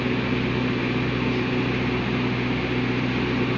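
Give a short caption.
Steady mechanical hum: a constant low drone with a few held tones under an even hiss, as of a machine running without change.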